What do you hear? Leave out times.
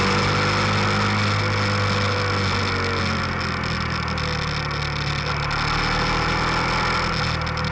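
Motorcycle engine running while riding, over a steady rush of wind on the microphone.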